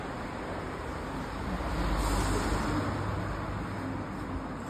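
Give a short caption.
Steady traffic noise.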